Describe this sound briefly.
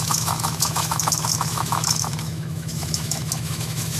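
Powder and small granules shaken from a container onto damp sponges in a stainless steel bowl.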